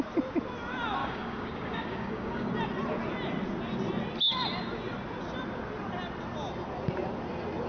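Youth soccer match sound: distant voices of players and sideline spectators, with a quick string of short calls at the start. A short, sharp referee's whistle blast comes about halfway through and is the loudest sound, and a single knock of a ball being kicked follows near the end.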